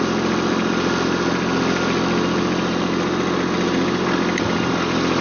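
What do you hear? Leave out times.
Kubota B2601 compact tractor's three-cylinder diesel engine running steadily while the front loader works the dirt around a tree stump.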